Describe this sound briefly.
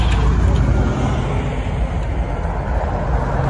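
A nearby engine-driven machine starts up abruptly and runs with a steady low rumble.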